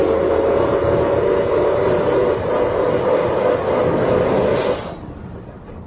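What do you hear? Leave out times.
PAZ-32054 bus's ZMZ-5234 V8 engine running on LPG, heard from inside the passenger cabin while under way: a loud steady whine over a low rumble, rising slightly in pitch.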